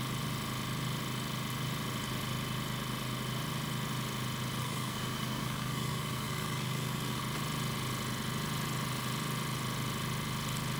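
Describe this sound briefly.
An engine idling steadily: a constant low hum that keeps the same pitch and level throughout.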